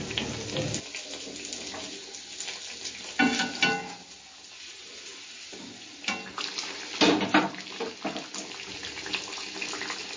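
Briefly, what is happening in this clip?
Jaggery-batter fritters (gur pitha) sizzling steadily as they deep-fry in hot oil in a kadai. Several sharp metal clinks and knocks come from a slotted spoon against the pan.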